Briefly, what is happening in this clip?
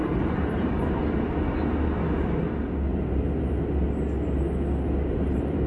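Steady cabin noise of an Airbus A320 in cruise.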